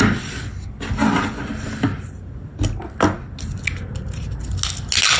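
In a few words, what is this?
hand tools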